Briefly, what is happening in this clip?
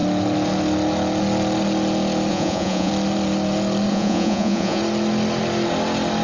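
Mud truck's engine at full throttle pulling a weighted sled.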